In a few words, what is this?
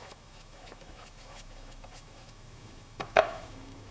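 paintbrush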